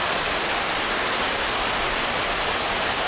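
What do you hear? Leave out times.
Water cascading down the stepped rock ledges of Tirathgarh Falls.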